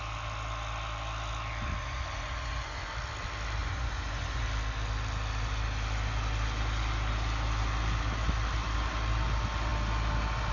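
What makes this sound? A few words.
tractor engine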